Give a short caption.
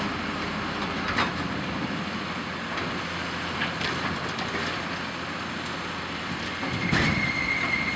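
John Deere tractor engine and a Lely Welger RPC 445 Tornado baler-wrapper running steadily with mechanical clatter and a few sharp knocks.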